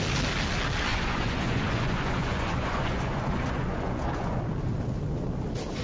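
Loud, sustained rumble of a large explosion, heaviest in the bass, with a short crack about five and a half seconds in.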